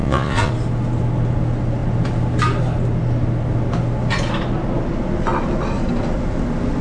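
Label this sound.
spatula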